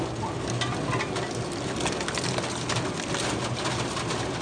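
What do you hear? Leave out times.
Oil filter shredder running with a steady hum as its bladed shafts crush used car oil filters.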